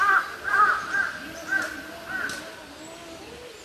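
A crow cawing, a run of about six caws in quick succession that grow fainter and die away within three seconds.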